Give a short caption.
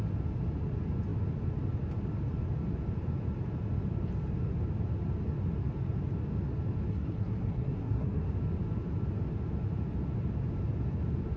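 Steady cabin noise inside a Boeing 787-8 airliner in flight: an even low rumble with a faint steady whine above it.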